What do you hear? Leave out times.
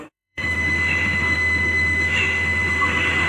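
Molten iron being poured from a foundry ladle into sand moulds.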